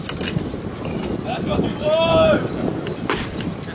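Distant voices calling out, with one drawn-out shout about two seconds in. A single sharp knock comes a little after three seconds.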